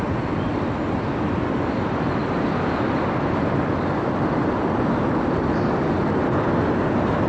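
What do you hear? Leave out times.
Steady rumble of a steam-turbine Great Lakes bulk freighter moving slowly past.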